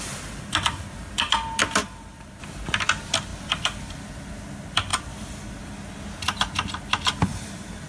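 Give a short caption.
Computer keyboard typing and mouse clicks: scattered, uneven keystrokes.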